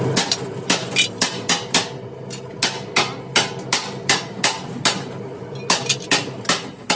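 Rapid sharp metallic strikes, like a hammer hitting steel, about three a second with a short ring after each, over a faint steady hum. They stop shortly before the end.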